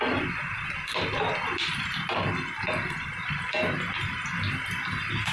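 Chopped onions sizzling in hot oil in a non-stick frying pan, with a steady hiss, while a wooden spatula stirs them and knocks against the pan about five times.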